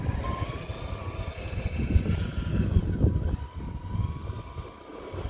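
Traxxas TRX-4 radio-controlled crawler driving over sand, its electric motor and gearbox whining, rising and falling in pitch with the throttle, over a low rumbling noise. The sound drops out for an instant near the end.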